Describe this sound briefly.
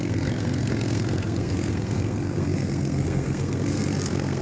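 Supermarine Spitfires taxiing past one after another, their V12 piston engines running steadily at low taxi power with a loud, even low drone.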